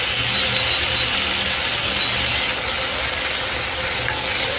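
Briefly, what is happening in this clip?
Spinach frying in a hot pan, a steady sizzle with a few light clicks.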